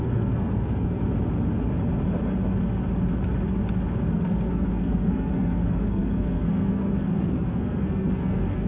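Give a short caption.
Cabin noise of a jet airliner slowing on the runway just after touchdown: engine and airflow noise runs steady and low-pitched throughout.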